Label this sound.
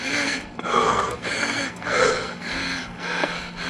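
breathing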